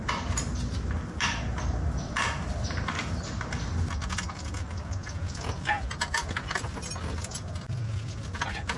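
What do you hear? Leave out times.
Small metal clicks and clinks of hand tools working on the front wheel hub of a vintage motocross bike.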